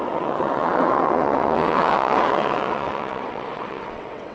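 A vehicle passing close by on the road: its tyre and engine noise swells, is loudest about two seconds in, then fades away.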